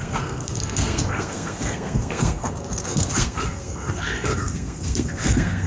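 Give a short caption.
A dog breathing hard while tugging on a rope chew toy, with faint irregular clicks and scuffles.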